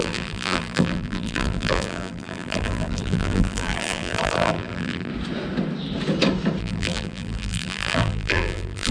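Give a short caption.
Irregular metal clanks, knocks and rattles of hand tools and parts being handled during work on a truck.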